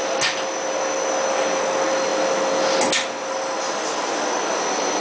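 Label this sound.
CNC machine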